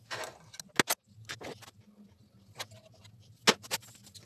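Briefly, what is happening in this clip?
Handling noise as a primer can, plastic mixing cups and metal tools are moved about and set down on a workbench.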